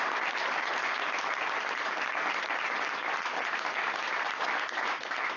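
Audience applauding: a dense patter of many hands clapping that tails off a little near the end.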